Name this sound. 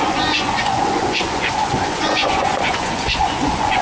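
animal calls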